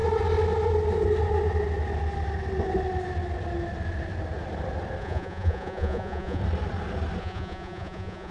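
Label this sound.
metro train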